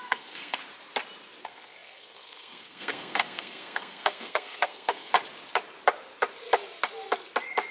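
A run of short, sharp clicks, about three or four a second, from attempts to light a charcoal barbecue, over a faint steady hiss.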